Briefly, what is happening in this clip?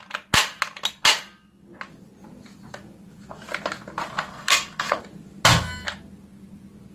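Plastic clicks and clacks of a toy foam-dart blaster's mechanism being worked by hand.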